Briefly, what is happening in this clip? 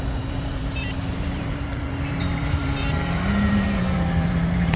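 Electric motors and propellers of radio-controlled model airplanes droning overhead.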